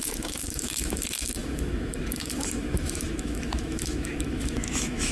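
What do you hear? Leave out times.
Shih Tzu puppies scuffling in a fabric dog bed and tussling over a plush toy.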